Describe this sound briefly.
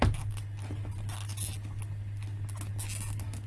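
Hard plastic action-figure parts being handled as a weapon accessory is fitted into the figure's hand.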